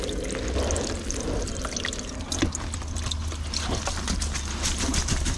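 River water draining and trickling through the mesh of a freshly lifted whitebait net. There are small clicks of handling, and one sharp click comes about two seconds in.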